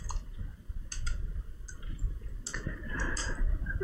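Computer keyboard keystrokes while code is typed: a quick run of clicks at the start, then a few single clicks spaced through the rest.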